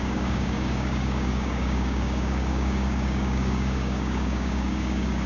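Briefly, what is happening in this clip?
Gyrocopter's engine and pusher propeller idling steadily on the ground.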